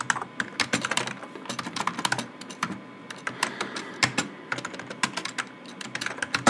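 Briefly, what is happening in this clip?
Typing on a computer keyboard.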